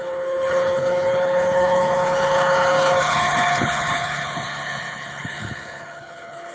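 Radio-controlled Compass model helicopter flying past. The whine of its rotors and drive swells about half a second in, then fades, its pitch falling near the end.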